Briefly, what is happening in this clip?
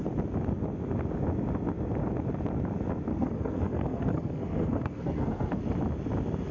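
Wind buffeting the microphone of a moving Yamaha Aerox scooter, with the scooter's engine and belt drive running underneath under load on a climb.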